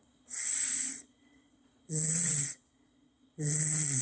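A woman's voice demonstrating English consonants: one sustained voiceless /s/ hiss, then the voiced /z/ buzz held twice, each sound lasting well under a second with short gaps between.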